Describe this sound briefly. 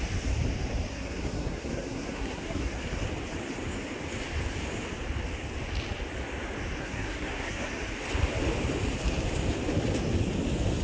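Surf washing onto a sandy beach.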